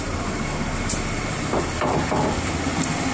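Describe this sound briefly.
Clay roof tiles knocking against one another as stacks of them are lifted and set down.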